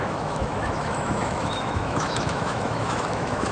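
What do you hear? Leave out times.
Hoofbeats of a pony cantering on a sand arena surface, over a steady background of noise and a low hum.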